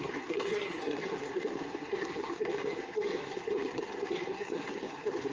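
Stand mixer running steadily, its flat beater turning almond cream in a metal bowl.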